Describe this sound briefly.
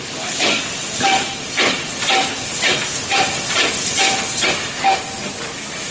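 Steam hissing from an Austerity 0-6-0 saddle tank locomotive.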